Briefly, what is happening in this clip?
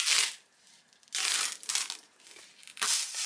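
Clear plastic mold sheets being cut with nippers, a few sharp snips.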